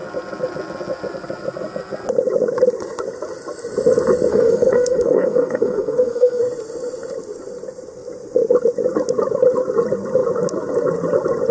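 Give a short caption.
Scuba diver breathing through a regulator underwater.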